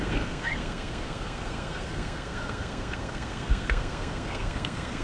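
Steady wind and water noise around a kayak on open water, rumbling on the camera's microphone, with a low thump about three and a half seconds in and a few faint short chirps.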